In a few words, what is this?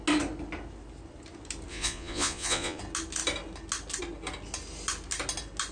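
gas stove igniter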